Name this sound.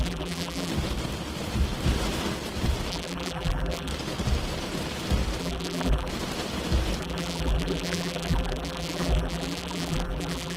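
rain and wipers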